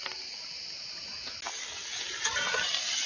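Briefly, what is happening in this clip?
Meat searing in a hot pan.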